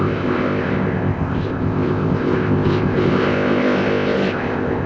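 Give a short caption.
Monster truck's engine revving hard up and down again and again as the truck drives and jumps, with sharp knocks from time to time over a steady roar of noise.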